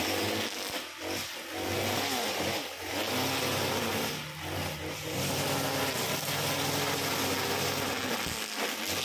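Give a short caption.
Brush cutter powered by a Honda GX35 four-stroke engine, running at high revs while cutting grass, with the engine note dipping briefly many times.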